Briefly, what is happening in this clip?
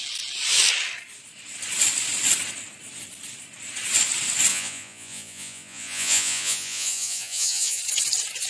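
Small wooden dominoes toppling in long chains, a rapid dense clatter of little clicks that swells and fades as each run spreads. It is broken by a few brief gaps between runs.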